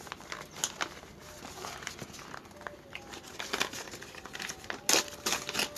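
Packaging wrap crinkling and rustling as hands unfold it from a small cardboard box, in irregular crackles, with a louder rustle about five seconds in.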